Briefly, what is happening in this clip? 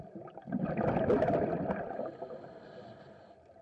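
Scuba diver breathing through a regulator underwater: each exhalation is a loud gurgling rush of bubbles, and a quieter hissing inhalation comes between them.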